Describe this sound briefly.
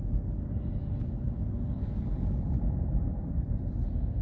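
Engine and road rumble heard from inside a car's cabin while driving slowly, with a faint tone that drifts gently up and down with the engine speed.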